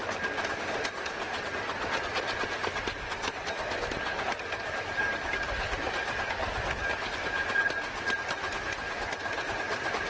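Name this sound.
steam train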